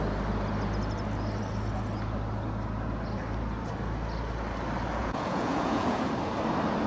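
Roadside traffic noise: vehicles passing on the highway over a steady low engine hum that drops away about five and a half seconds in.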